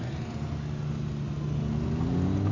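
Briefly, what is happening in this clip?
Supercar engines accelerating away.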